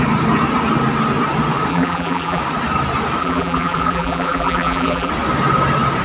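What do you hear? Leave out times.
Steady background hum with a constant high whine above it, unchanging throughout.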